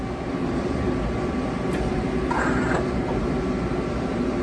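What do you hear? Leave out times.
1995 Citizen M20 CNC Swiss-type lathe running through its machining cycle.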